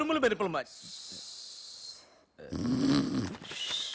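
A woman snoring: a loud snore, then a long hissing breath out, then a second snore about two and a half seconds in.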